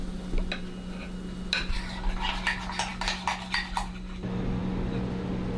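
Metal spoon and table knife scraping and tapping against a ceramic plate while spreading a soft topping, with a quick run of scrapes and clinks in the middle and single clinks before and after. A steady low hum runs underneath.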